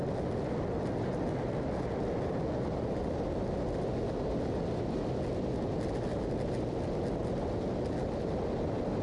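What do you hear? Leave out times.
Steady rush of wind and road noise from a motorcycle cruising at highway speed, loud and unbroken, with no distinct engine note standing out.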